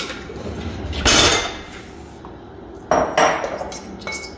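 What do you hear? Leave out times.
Dishes clinking and knocking together as a bowl is taken out and handled: several sharp knocks with a brief ring.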